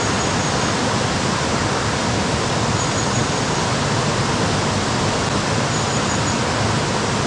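Steady rush of flowing river water, an even unbroken noise.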